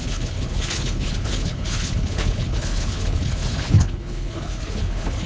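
Low, steady rumble of ground-service vehicle engines running beside a parked airliner, with one short thump about four seconds in.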